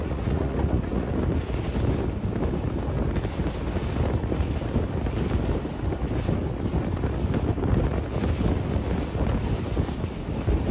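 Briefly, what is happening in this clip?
Steady rumble of a passenger train's wheels on the rails at speed, with wind rushing and buffeting the microphone.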